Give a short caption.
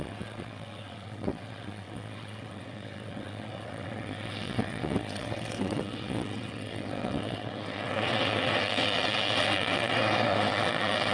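Caterpillar Challenger 95E track tractor's diesel engine working under load while pulling a vertical tillage tool through the field.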